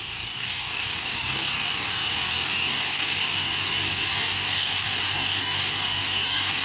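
Tractor diesel engine running steadily under heavy load, straining to pull a stuck, loaded trolley while its rear tyres spin in dry dirt.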